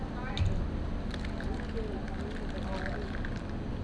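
Thin plastic water bottle crackling and clicking as its cap is twisted off and the bottle is crushed while the water is gulped down in one go. Faint voices sit in the background.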